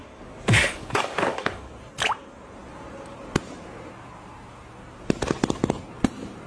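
A French bulldog gives a few short, sharp barks in the first couple of seconds, one of them falling in pitch. A quick run of sharp clicks follows about five seconds in.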